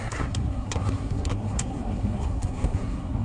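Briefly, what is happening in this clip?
Irregular knocks and clatter of a small sheepshead flopping and being handled on a fiberglass boat deck, with a plastic measuring board and rod knocking against it, over a steady low hum.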